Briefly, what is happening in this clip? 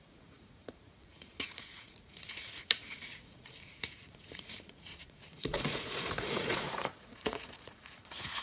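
Dry sandy dirt trickling from pinching fingers and crumbling: a string of soft hissing pours and small crunches.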